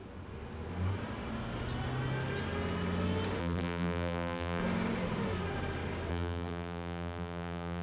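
Tour trolley's engine heard from inside the cabin as it pulls away and accelerates. It grows louder and climbs in pitch for several seconds, drops back, then runs steadily. A single knock sounds about half a second in.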